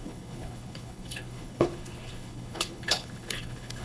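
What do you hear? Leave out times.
Forks tapping and scraping on plates, scattered light clicks at an irregular pace, over a steady low hum.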